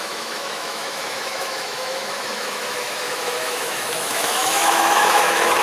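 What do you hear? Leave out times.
Model railway trains running on the layout: a steady whirr of small electric locomotive motors with wheels clicking over the rail joints.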